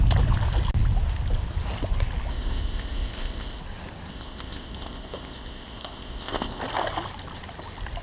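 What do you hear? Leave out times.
A hooked fish thrashing and splashing at the water's surface as it is reeled up beside a kayak.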